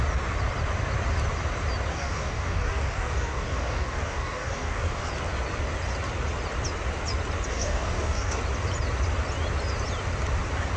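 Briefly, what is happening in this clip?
Storm surf breaking below and rain falling, heard together as a steady rushing hiss over a low rumble.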